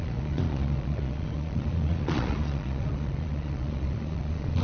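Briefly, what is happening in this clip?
Steady low outdoor rumble, like city traffic or wind.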